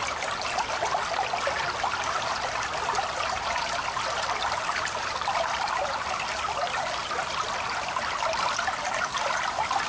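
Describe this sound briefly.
A small stream trickling and babbling steadily, with a constant splashing rush that doesn't let up.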